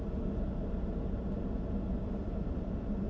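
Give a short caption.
Steady low rumble of a car being driven.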